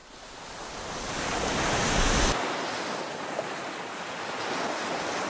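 Surf washing onto a sandy beach, with wind buffeting the microphone as a low rumble that stops abruptly about two and a half seconds in.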